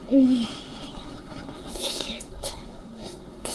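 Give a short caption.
Close-miked mouth sounds of eating a fast-food burger and fries: wet chewing and lip-smacking.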